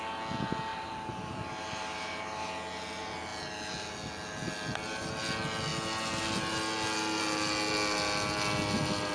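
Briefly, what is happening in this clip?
Zenoah G-45 single-cylinder two-stroke petrol engine of a large-scale radio-controlled biplane flying overhead. It gives a steady propeller drone whose pitch drifts slightly, and it grows louder as the plane comes closer late on.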